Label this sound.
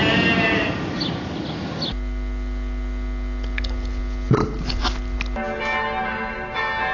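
church bell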